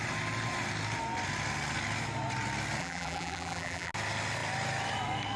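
Diesel engines of two tractors, a Farmtrac 6055 and a Sonalika DI-35 Yodha, running flat out under load as they pull against each other in a tug of war: a loud, steady drone with a thin wavering high tone above it.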